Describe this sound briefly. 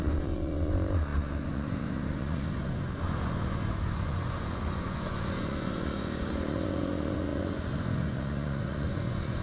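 Honda Grom single-cylinder four-stroke engines running at a steady cruise, with the engine pitch shifting up and down a few times as throttle and gears change.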